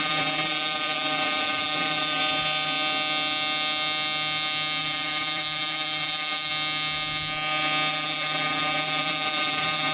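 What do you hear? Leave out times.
AC TIG welding arc on cast aluminum, buzzing steadily while weld metal is built up on a motorcycle engine case.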